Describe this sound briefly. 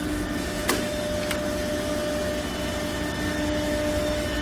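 Steady drone of running machinery.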